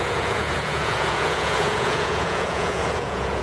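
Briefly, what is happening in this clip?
Heavy demolition excavators at work on a concrete building: diesel engines and hydraulics running steadily, with louder rough stretches now and then as the machines break into the structure.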